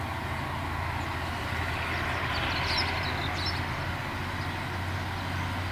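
Two diesel locomotives, a DBR class and a DFB class coupled together, working at full throttle as they pull a train: a steady low engine drone.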